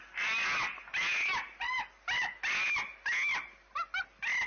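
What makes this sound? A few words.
monkey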